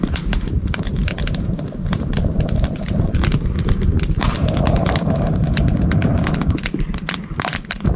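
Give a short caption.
Wood fire crackling and popping in a Swedish fire log stove.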